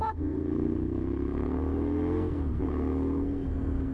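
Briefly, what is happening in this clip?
Ducati Scrambler V-twin through an aftermarket exhaust with its baffle out, heard from the saddle while riding.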